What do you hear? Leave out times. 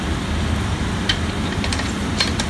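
Scattered light clicks and taps of an HP LaserJet P3015's plastic fuser assembly being handled and fitted into the printer.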